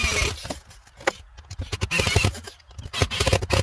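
Scraping and rustling from parts being handled and pushed into place, in three strokes with sharp knocks between them.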